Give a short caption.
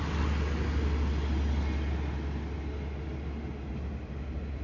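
Passenger coaches of a departing diesel-hauled train rolling past on the rails, a steady low rumble with swells of wheel and rail noise.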